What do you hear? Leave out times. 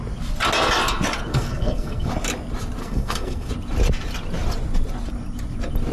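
Hands working among the wiring and copper tubing inside an outdoor condensing unit: rustling, with scattered light clicks and knocks.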